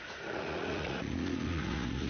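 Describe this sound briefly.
A car driving, heard from inside the cabin: steady road and engine noise.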